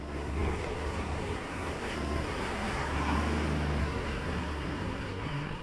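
Large farm tractor's diesel engine running steadily close by: a low, even engine hum under a wash of mechanical noise.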